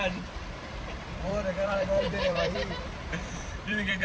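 Steady low road and engine rumble of a car, heard inside the cabin while it drives, under a man's voice laughing and vocalising without words near the start and again midway.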